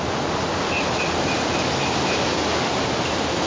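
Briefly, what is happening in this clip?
Steady hiss of bacon-wrapped chicken breasts sizzling on a charcoal grill as barbecue sauce is brushed on.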